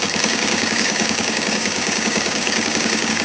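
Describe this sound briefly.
Engine idling steadily.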